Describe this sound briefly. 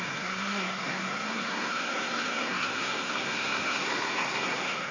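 Small personal blender blending fruit smoothie mix with water. A few clicks as the jar is handled.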